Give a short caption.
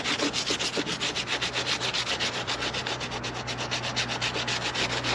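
Sandpaper rubbing over a gel coat patch on a fibreglass boat deck, sanding the repair back down so it can be redone.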